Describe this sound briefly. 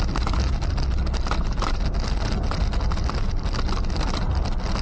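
Steady, loud rumbling noise of riding along a paved trail, with many small clicks and rattles.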